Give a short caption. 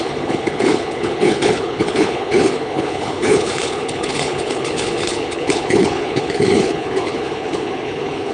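Stick-welding arc, fed by two car batteries, crackling and spitting irregularly as the electrode is drawn across a steel plate, over a steady hum.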